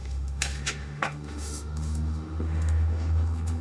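Hands sliding and handling sheets of card stock on a craft mat: a low rubbing rumble with a few light clicks and taps.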